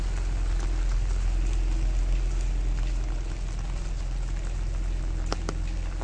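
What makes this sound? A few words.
rain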